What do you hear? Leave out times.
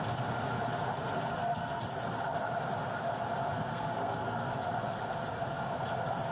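Konstal 105Na tram running along the track, heard from inside the driver's cab: a steady running hum with a constant tone, and a faint, quick high ticking above it.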